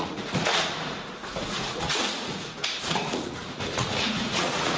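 Large cardboard box being handled and pulled open, with several knocks and thuds of cardboard.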